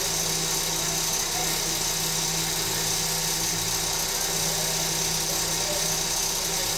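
Steady low hum with a hiss, holding the same level with no distinct events.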